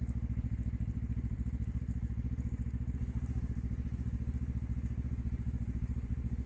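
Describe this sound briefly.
Fire engine's diesel engine running steadily with a low, even pulsing hum, driving the truck's pump for the hoses connected at its rear.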